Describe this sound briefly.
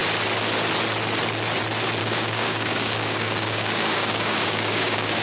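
The twin Rolls-Royce Merlin V-12 engines of a de Havilland Mosquito T.Mk.III running steadily on the ground, a loud, even low drone under a heavy rushing noise.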